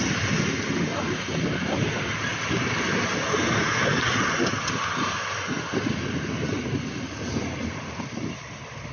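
Nissan Terrano I SUV engine revving under load as it climbs a snowy slope, with its tyres spinning and throwing snow. The noise is loud and continuous.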